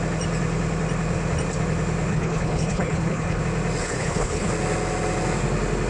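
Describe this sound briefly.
Tractor engine running steadily, driving the hydraulic pump for a forestry trailer's Cranab FC53DT crane.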